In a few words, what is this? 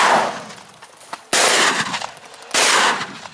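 shotgun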